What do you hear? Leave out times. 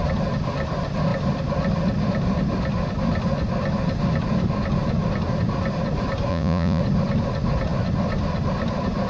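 Steam locomotive No. 92.2271, a 1919 Krauss engine, running steadily along the line with its train, giving a continuous even running noise with no speech.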